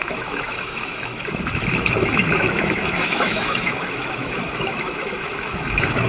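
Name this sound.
scuba regulator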